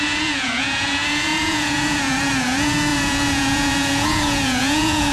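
Brushless motors and propellers of a 3.5-inch cinewhoop FPV drone in flight: a steady buzzing whine that dips and rises briefly in pitch a few times as the throttle changes.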